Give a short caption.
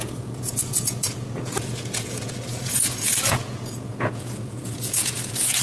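Curly kale leaves being stripped and torn from their stems by hand and dropped into a stainless steel mesh strainer.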